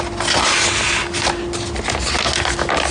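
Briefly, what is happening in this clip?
Paper rustling and crinkling as the cardstock and paper pages of a handmade junk journal are handled: a page smoothed flat, a paper insert pulled out of a tuck, and the page turned. A faint steady hum runs underneath.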